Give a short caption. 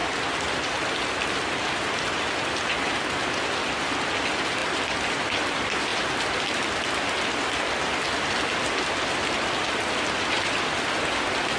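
Steady rain falling, with many individual drops ticking sharply against a window pane.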